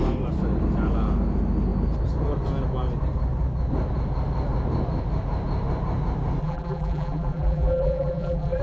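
Fishing boat's engine running steadily, a low, even hum, with faint voices over it. Near the end there are two short, held, pitched calls.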